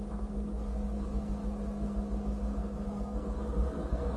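Steady low rumble with a steady hum, heard from inside a stopped vehicle's cabin while a freight train rolls slowly past; the hum drops out about three and a half seconds in.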